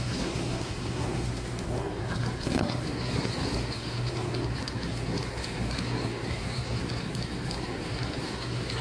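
Thick rice congee with pork offal bubbling in a stainless steel pot, a steady pattering of small pops over a low hum. One sharp click about three seconds in.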